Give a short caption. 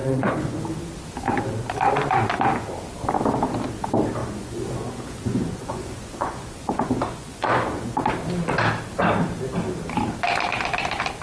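Backgammon checkers and dice in play on the board: an irregular run of clicks, taps and knocks.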